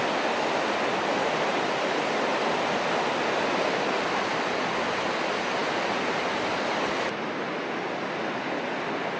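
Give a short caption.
Steady rushing of a glacial meltwater flood, turbulent muddy water running fast.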